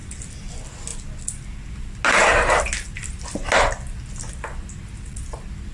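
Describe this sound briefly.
Spoonfuls of moist shredded beef pie filling dropped and spread onto a sheet of pastry with a metal spoon.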